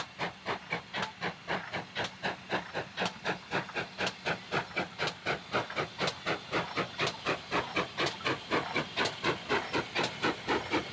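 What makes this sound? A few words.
steam locomotive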